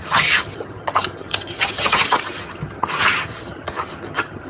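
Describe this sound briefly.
Sheets of 6x6 patterned scrapbook paper rustling and sliding as hands shuffle them and lay them down on a cutting mat, in a series of short, irregular swishes.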